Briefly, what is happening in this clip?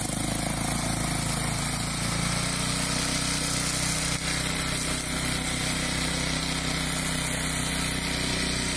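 Engine of a radio-controlled lawn mower running steadily as the mower cuts through long grass.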